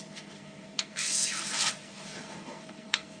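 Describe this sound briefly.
Water splashing and sloshing in a bathtub in short bursts around a small toy submarine, over a steady low hum.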